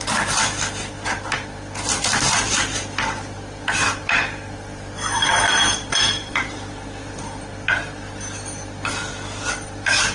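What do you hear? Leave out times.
Kitchen knife slicing red chilies on a wooden cutting board.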